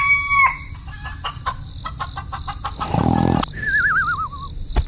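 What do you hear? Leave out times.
A rooster crowing.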